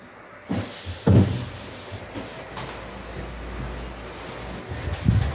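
Knocks and rubbing as a refrigerator is cleaned out by hand. There are a few knocks, the loudest about a second in, with a steady hiss between them and another group of bumps near the end.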